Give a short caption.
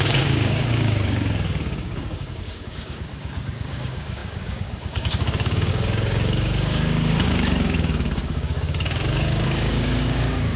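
Small motorcycle engine heard from the pillion seat, running under throttle. Its pitch and loudness rise and fall several times as it speeds up and eases off.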